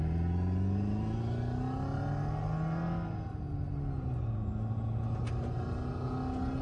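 Simulated motorcycle engine sound from an engine-sound gadget fitted to the car, heard in the cabin, rising in pitch as the car accelerates. It drops at a gear change about three and a half seconds in, then climbs again more slowly.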